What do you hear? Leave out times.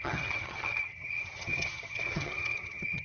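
Crickets chirping in a steady, even rhythm of repeated high chirps, with a few soft knocks or rustles.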